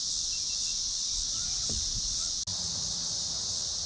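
Steady high-pitched chorus of insects, broken by a momentary dropout about two and a half seconds in.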